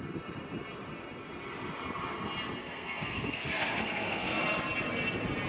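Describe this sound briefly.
Dassault Falcon business jet's engines at takeoff power during the takeoff roll and lift-off.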